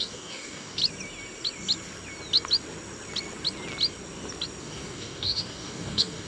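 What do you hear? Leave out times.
Chestnut munias calling.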